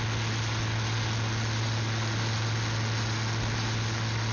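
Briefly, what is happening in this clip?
5000 BTU window air conditioner running, heard up close at its condenser side.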